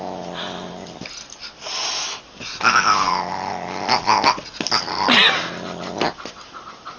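A Siamese cat and a dog play-fighting: long low growls and a couple of sharp yowls that fall in pitch. Near the end it cuts to a steady hiss.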